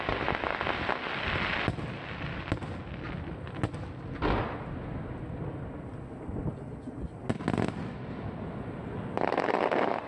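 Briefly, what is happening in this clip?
Aerial firework shells bursting in the sky, with sharp booms at irregular intervals.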